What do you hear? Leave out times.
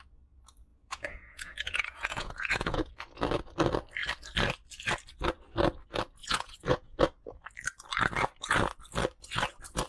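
Hard ice being bitten and chewed close to the microphone.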